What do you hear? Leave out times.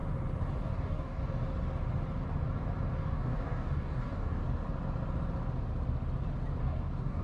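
Shantui DH17C2 bulldozer's diesel engine running under load as it pushes dirt.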